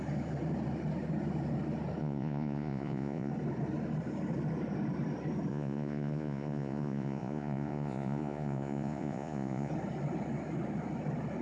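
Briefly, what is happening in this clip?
Jet airliner cabin noise in flight at altitude: the steady, low-pitched sound of the jet engines and airflow heard through the fuselage from a window seat.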